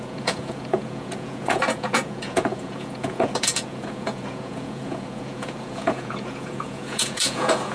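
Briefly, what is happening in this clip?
Raw potatoes being handled, knocking against a plastic storage container and a baking tray.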